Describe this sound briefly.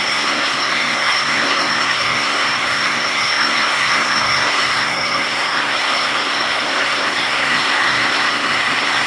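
Narrow belt file sander starting up and running with a steady high whine.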